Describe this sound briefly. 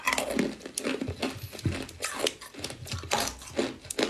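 Ice being bitten and crunched in the mouth: fast, irregular runs of sharp cracks and crunches.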